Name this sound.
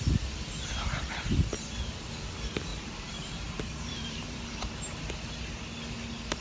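engine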